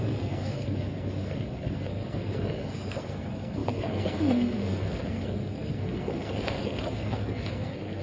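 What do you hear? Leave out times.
Steady wind rumble on the microphone mixed with waves washing against the jetty rocks, with a couple of brief louder bumps.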